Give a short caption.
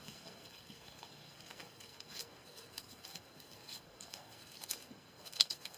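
Small trowel spreading and scraping wet mud plaster over a stick-lattice roof: irregular soft scrapes, pats and clicks.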